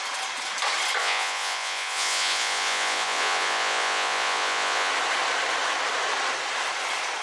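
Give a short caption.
1967 Chevrolet Camaro engine idling steadily with the hood up, heard as a dense mechanical clatter.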